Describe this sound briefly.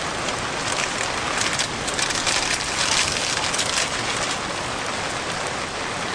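Light rain falling steadily on a Decathlon Quechua Arpenaz Family 4 tent, heard from inside as an even patter.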